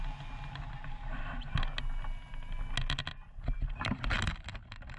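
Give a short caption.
Wind rushing over the microphone of a hang glider in flight, with a thin steady tone that slowly rises in pitch. After a cut, wind on the ground is broken by a run of loud knocks and thumps as the glider is handled.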